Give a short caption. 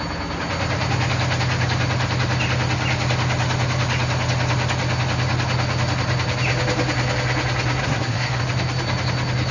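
Hoover Dynamic Next front-loading washing machine running a wash, its drum tumbling the load with a steady low motor hum.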